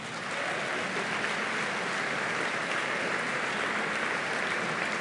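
Audience applauding: a steady mass of clapping that swells up within the first half second, holds even, and eases off slightly near the end.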